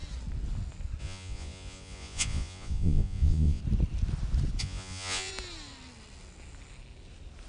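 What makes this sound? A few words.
fishing reel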